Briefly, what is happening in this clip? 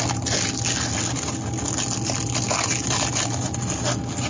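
Plastic wrappers and tissue paper crinkling as clear-bagged pens and gift items are handled and packed into a wooden box: an irregular run of rustles and small crackles.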